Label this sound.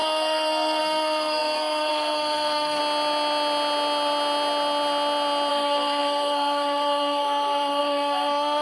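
commentator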